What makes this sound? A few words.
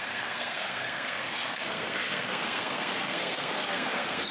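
bird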